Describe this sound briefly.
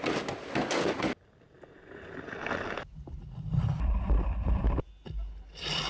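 Snow-clearing machines heard in quick cuts.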